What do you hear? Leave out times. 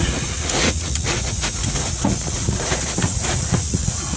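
Stiff 30-pound roofing felt (tar paper) rustling and crackling as it is pushed and tucked by gloved hands, with many short scrapes over a steady hiss.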